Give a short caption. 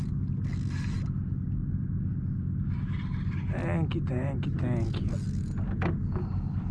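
Spinning reel cranking, its drag clicking, as a hooked redfish pulls against the rod.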